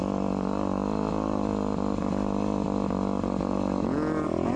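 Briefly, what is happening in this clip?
Motocross dirt bike engine, heard from the rider's own bike, revving up and easing off over and over as it is ridden through deep, thick sand.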